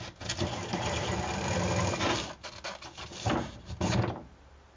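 Power drill running for about two seconds with its bit in a freshly drilled hole through the bus's wooden floor, then two short louder bursts.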